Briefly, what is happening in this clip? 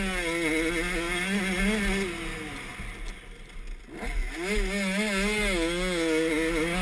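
Two-stroke KTM 85 motocross bike engine at race pace, revving up and down through the corners and straights.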